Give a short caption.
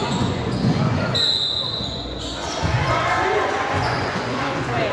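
Basketball game in an echoing gym: the ball bouncing on the hardwood, sneakers squeaking, and players and spectators calling out.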